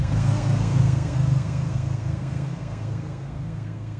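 Hands rubbing and kneading the neck and damp hair close to a clip-on microphone, a muffled, low rumbling rustle that is loudest in the first second and a half and then eases off.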